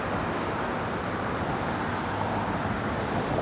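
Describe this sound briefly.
Strong gusty thunderstorm wind rushing through the trees.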